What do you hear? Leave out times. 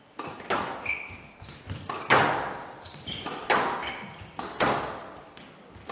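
A squash rally.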